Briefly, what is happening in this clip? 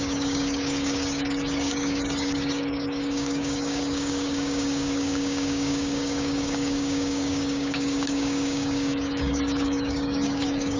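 A steady two-tone electrical hum, with faint scratching of sandpaper rubbed by hand over a red oak shift knob and a few light clicks.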